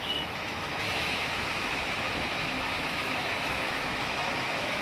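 Steady rushing noise of a fire tender at work: its engine-driven pump running while a hose sprays water onto burning grass beside a railway track.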